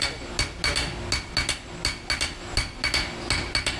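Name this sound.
hammer on anvil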